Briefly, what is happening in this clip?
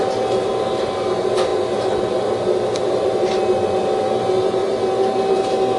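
Kone elevator car running, heard from inside the cab: a steady hum with a faint held whine.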